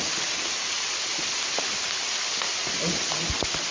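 Steady hiss of heavy rain, with a few faint ticks and one sharp click about three and a half seconds in.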